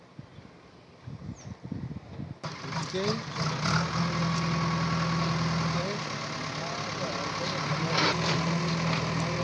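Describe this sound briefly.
Diesel engine of a backhoe loader running steadily at a low hum, with a few sharp knocks over it.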